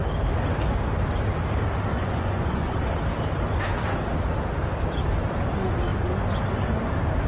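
Outdoor field ambience: a steady low rumble of wind on the microphone, with scattered faint high chirps.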